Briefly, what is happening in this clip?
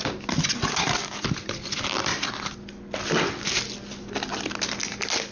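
Shiny plastic trading-card pack wrapper being torn open and crumpled, giving many irregular crinkling crackles.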